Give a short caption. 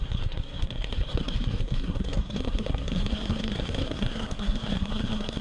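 Twin-cylinder DLE-40 two-stroke petrol engine of a large model aeroplane running at low throttle as it taxis.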